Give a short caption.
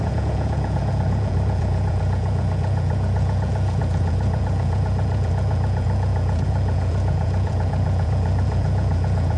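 A Piper single-engine plane's piston engine and propeller running steadily, heard from inside the cockpit.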